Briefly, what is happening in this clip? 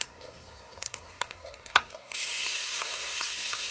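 Wooden spatula clicking and knocking minced ginger and shallots into a wok of hot oil.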